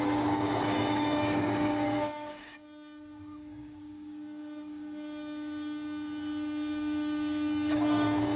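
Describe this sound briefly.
CNC machine spindle milling an aluminium plate: a steady motor hum under a harsh cutting noise.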